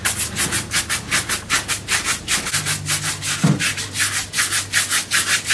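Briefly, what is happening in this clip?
Horsehair shoe brush buffing cream polish on a leather shoe.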